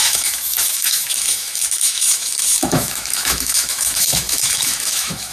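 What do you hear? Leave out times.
Plastic trading-card pack wrappers crinkling and cards being handled, in irregular rustles and light clicks.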